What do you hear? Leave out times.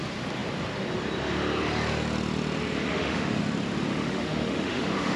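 Street traffic: motorcycle and car engines running and passing close by, a steady engine drone over road noise.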